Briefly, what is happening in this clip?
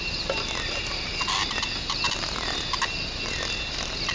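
Night insect chorus: a steady high trilling.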